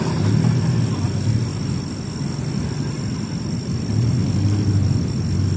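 Crickets trilling steadily at a high pitch, over a low background rumble.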